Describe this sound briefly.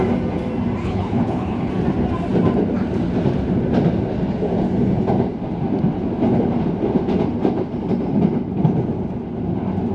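Sanyo Electric Railway limited express train running at speed, heard from inside the passenger car.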